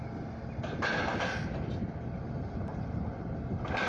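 Atlas road-rail excavator running with a steady low rumble, with two brief higher hissing surges as the grab arm works, one about a second in and one near the end.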